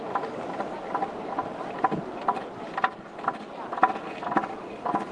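Northern elephant seal bull giving its threat call: a rhythmic train of short pulses, about two a second, aimed at a smaller rival male.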